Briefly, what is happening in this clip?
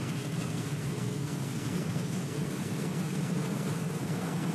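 Steady running noise of a JR West 221 series electric train passing along the line below, mixed with road traffic.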